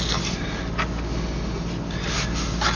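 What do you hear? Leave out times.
Hand and trowel rubbing and scraping waterproofing membrane into wet thinset at a shower-wall corner.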